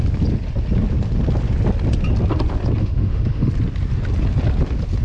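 Wind buffeting the microphone of a mountain bike riding downhill at speed, with the tyres running over the dirt trail and frequent small knocks and rattles from the bike.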